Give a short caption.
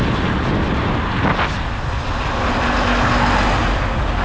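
Motorcycle ride heard from the passenger seat: steady wind noise buffeting the microphone over the running motorcycle engine.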